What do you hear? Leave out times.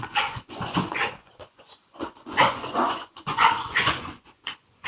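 Pet dog making short, irregular bursts of play sounds while playing with a cat.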